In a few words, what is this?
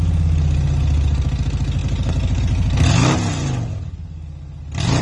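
motorcycle engine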